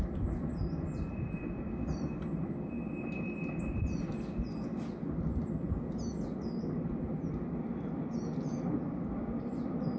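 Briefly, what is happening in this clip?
Distant trains rumbling steadily across the valley.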